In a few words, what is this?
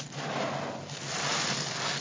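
crushed concrete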